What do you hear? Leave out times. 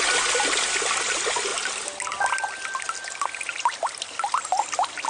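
Large pot of jaggery water at a rolling boil.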